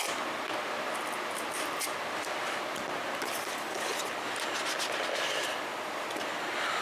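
Hands opening a cardboard tablet box: a sharp snap about a quarter second in as a seal sticker gives way, then scattered light clicks and scrapes of fingers on the cardboard. A soft sliding rustle comes later as the printed outer sleeve is pulled off the inner box.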